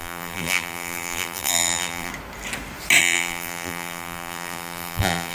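A metal spoon clinking against dishes as banana pieces are scooped off a plate into a glass bowl. There are four sharp clinks: two loud ones about a second and a half apart, then two quicker, softer ones near the end.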